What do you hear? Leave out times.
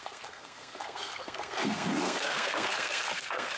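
Water splashing with each step as a person wades through a shallow stream, in irregular surges over the running water.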